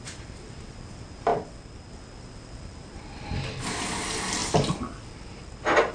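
Bathroom sink tap running for about a second, a bit under three and a half seconds in, with a few short clunks before and after it.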